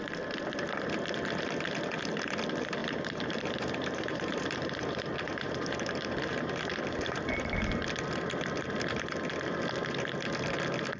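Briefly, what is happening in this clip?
Underwater ambience heard through a camera's housing: a dense crackle of clicks over a steady faint hum of distant boat motors, with a few dull knocks.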